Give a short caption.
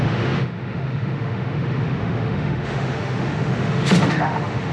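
Speedboat engines running at speed: a steady engine drone that changes abruptly in level several times, with a few short sharp hits.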